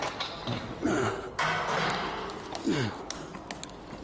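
A man grunting with strain as he lifts a pair of dumbbells through repetitions: two short grunts that fall in pitch, about a second in and about three seconds in.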